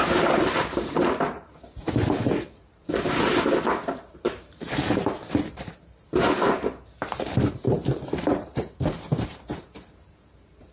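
Unpeeled garlic cloves being tipped and spread by a gloved hand onto kitchen towel in a storage box: the papery skins rustle and the cloves clatter against one another, in several bursts with sharp clicks, stopping about nine and a half seconds in.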